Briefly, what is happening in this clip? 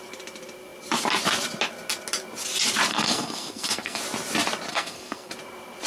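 Paper pages of an instruction manual being turned and handled.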